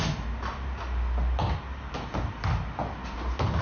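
A ball being kicked back and forth and bouncing on a rubber gym floor in a foot tennis rally: sharp thuds about a second apart, the first the loudest.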